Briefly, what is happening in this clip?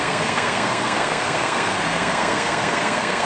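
Mountain stream running steadily: an even, unbroken wash of water.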